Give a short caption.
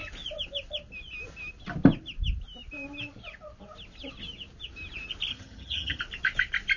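Young chickens peeping constantly, many short falling peeps, with soft lower clucks here and there.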